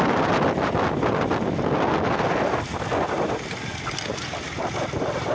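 Wind buffeting the microphone as the camera moves along the road, a dense low rumble that eases a little about three seconds in.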